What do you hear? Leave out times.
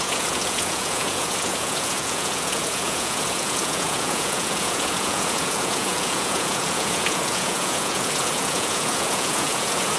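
Steady rain falling on a car's roof and windshield, heard from inside the car.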